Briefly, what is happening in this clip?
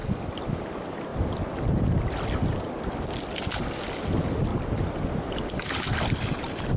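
Wind buffeting the microphone over shallow estuary water, with several splashes as a man wades and works a fishing net through the water and mud.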